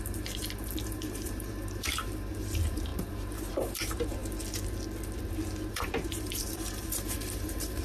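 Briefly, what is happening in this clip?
Pieces of pressed tofu torn by gloved hands and dropped into water in a blender jar: a handful of short, faint wet plops and drips over a steady low hum.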